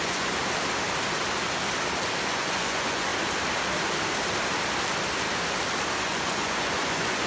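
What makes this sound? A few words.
rain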